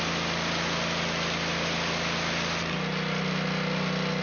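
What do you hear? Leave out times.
Simpson gas pressure washer running, its engine droning under the hiss of the spray from the wand's white wide-angle tip.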